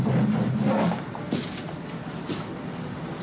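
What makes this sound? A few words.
paint roller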